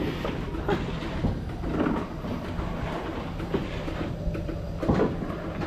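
Lely A5 milking robot at work attaching its teat cups: a steady mechanical hum with irregular clanks and knocks, the sharpest about four and a half seconds in.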